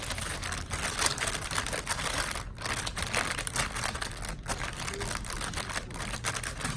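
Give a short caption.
Thin white paper crinkling and rustling as a hand crumples, folds and opens it around a sublimated dog-tag pendant.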